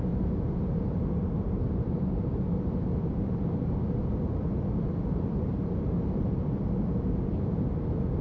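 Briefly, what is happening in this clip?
Steady cabin noise inside an Airbus A321-200 airliner in flight: an even, unchanging rush of airflow and engines, heaviest in the low end.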